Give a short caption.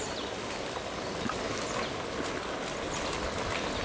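Mountain bike tyres crunching over a gravel track with scattered small clicks, growing louder as the riders come close and pass.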